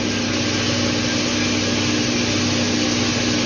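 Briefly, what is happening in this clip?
Steady machine hum: a constant drone holding two low steady tones over an even hiss, unchanging throughout.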